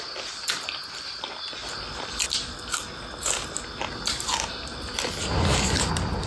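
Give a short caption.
Close-up eating sounds of a person chewing mouthfuls of rice and pork curry eaten by hand, with scattered short clicks and smacks.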